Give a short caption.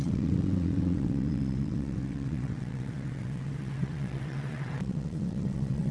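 Harley-Davidson Street Glide's Twin Cam 103 V-twin running through Rush Big Louie slip-on mufflers with the baffles removed: a loud, low, uncorked exhaust note.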